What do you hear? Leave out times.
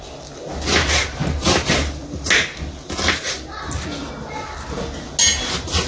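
A kitchen knife cutting onion on a wooden cutting board: a few separate sharp knocks of the blade on the board.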